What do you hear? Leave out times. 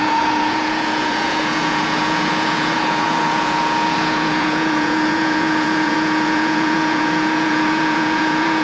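Electric food processor puréeing roasted butternut squash soup.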